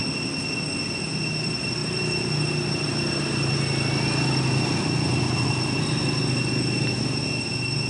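Outdoor ambience of insects holding several steady high-pitched tones, under a low distant engine drone that swells toward the middle and eases off again.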